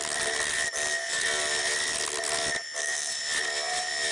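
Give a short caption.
Woodturning gouge cutting cured resin on a spinning lathe.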